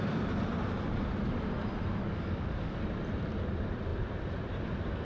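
Steady background noise of road traffic, an even hiss with no distinct events.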